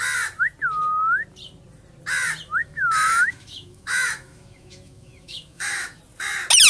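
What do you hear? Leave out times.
Rose-ringed parakeet screeching.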